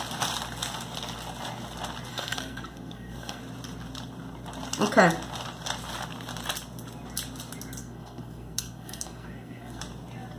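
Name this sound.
snack wrapper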